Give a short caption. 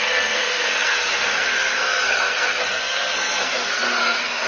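Electric circular saw ripping lengthwise through a wooden board, running steadily under load with a high whine that wavers a little in pitch.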